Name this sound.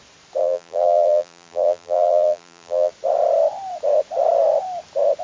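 dove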